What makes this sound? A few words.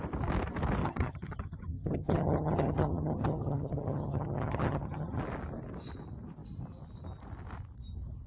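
wind noise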